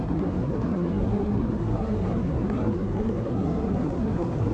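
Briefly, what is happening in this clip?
Motorcycle engine and wind rushing over the on-bike microphone at a steady highway cruise, a dense, even noise that does not rise or fall.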